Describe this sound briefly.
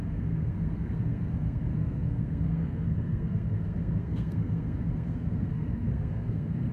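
Cabin noise of an Airbus A380 in its climb after takeoff: a steady, even drone of its Rolls-Royce Trent 900 turbofan engines, with a low hum heard through the cabin wall over the wing.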